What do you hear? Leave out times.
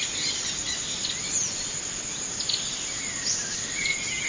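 Many small birds chirping and calling over a steady, high insect buzz, like crickets.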